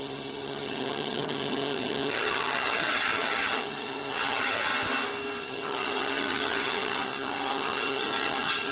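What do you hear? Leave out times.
Table saw ripping thin 5 mm strips from a caixeta wood board. The blade runs at a steady pitch, and the harsh cutting noise swells during long passes as the board is fed through, broken by a few brief pauses.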